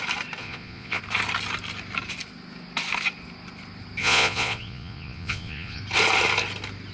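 Metal tongs clinking and scraping in a metal bowl while lifting chips into a cardboard box, in short bursts about a second apart.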